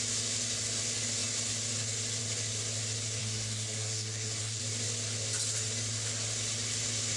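Chicken deep-frying in woks of oil over gas burners, giving a constant hiss, under a steady low machine hum.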